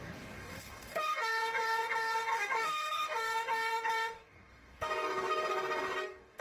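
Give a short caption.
A truck's multi-trumpet air horn set (pressure horn) playing tunes: loud horn notes stepping from pitch to pitch, with quick rising slides, in several runs separated by short gaps.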